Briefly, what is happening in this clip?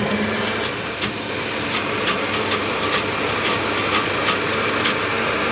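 Stand mixer's glass blender attachment running steadily, pureeing chickpeas into a still-chunky hummus, with many sharp ticks over the motor.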